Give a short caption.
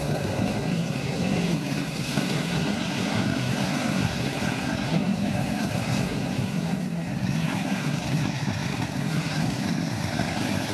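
Several demolition derby car engines revving up and down together, their pitches rising and falling, with a few short knocks of cars hitting one another.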